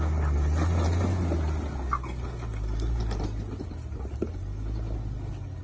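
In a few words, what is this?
jeep engine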